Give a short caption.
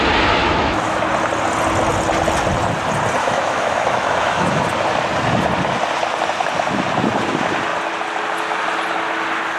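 Boeing 787 Dreamliner jet engines.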